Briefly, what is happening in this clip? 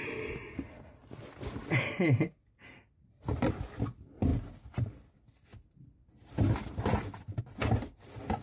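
Cardboard box knocked, scraped and rustled by a cat moving about inside it: irregular thumps and scuffs with short quiet gaps between them.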